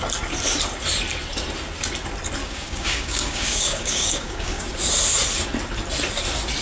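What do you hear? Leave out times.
Close-up wet chewing and lip-smacking of a person eating rice with his hand, made of many small moist clicks and a few louder smacks.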